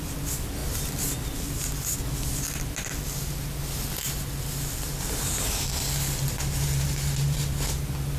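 Dandruff scales being scratched and lifted from the scalp around the ear and nape: scattered short, dry scratches with a sharper click a little under four and a half seconds in, over a steady low hum.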